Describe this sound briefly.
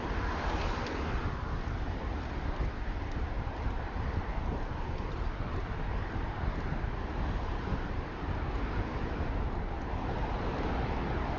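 Wind noise on the microphone of a bicycle moving at about 24 km/h, mixed with road traffic.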